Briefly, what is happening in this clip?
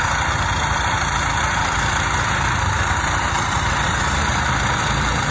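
Small engines running steadily.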